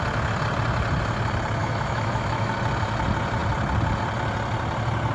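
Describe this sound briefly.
2007 International 4300 box truck's diesel engine running as the truck is manoeuvred.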